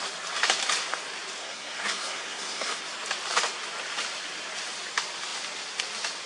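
Dry leaves and twigs crackling and snapping in scattered sharp bursts over a steady high hiss of forest ambience.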